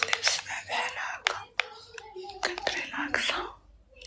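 A woman whispering, with many sharp clicks and taps mixed in.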